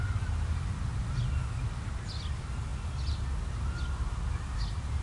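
Small birds chirping, short high downward chirps about once a second with a few lower whistled notes, over a steady low rumble.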